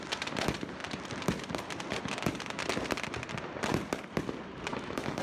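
Many fireworks going off at once: a dense, irregular stream of pops, cracks and bangs, several a second, overlapping without a pause.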